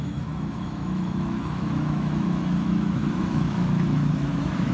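Low, steady rumble of a vehicle engine running nearby, growing louder toward the end.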